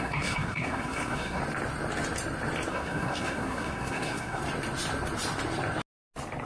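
A steel pot of tomatoes simmering with a steady low hiss as they soften and release their juice. About half a second in there are two sharp, ringing knocks, a wooden spoon tapped against the pot's rim.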